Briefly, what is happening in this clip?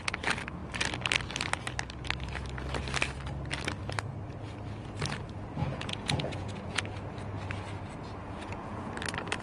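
Plastic bag crinkling as it is handled and pressed into a foam to-go box, a string of small irregular crackles.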